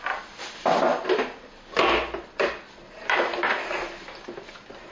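An electric contact grill being unpacked and handled: a string of sharp clunks and knocks as it is lifted out of its wrapping and set down on a countertop, with some rustling between them. The loudest knock comes about two seconds in, and it grows quieter near the end.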